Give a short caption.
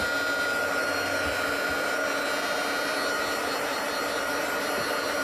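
Handheld craft heat tool blowing steadily, a rush of air with a faint steady whine, drying chalk paste on small round tags.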